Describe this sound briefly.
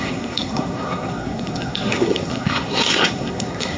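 A person biting and chewing seafood-boil food, with scattered small crunches and wet mouth clicks, over a faint steady hum.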